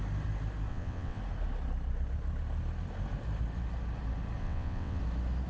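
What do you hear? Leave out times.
UAZ off-road vehicle's engine running hard under load as it climbs out of a mud hole up a steep bank with winch help, its note rising and falling.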